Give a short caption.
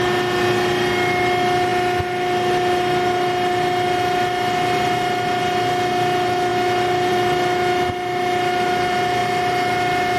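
Hydraulic power unit of a 1999 Adira CNC hydraulic press brake running: its 12 HP electric motor and pump give a steady hum with a high, even whine.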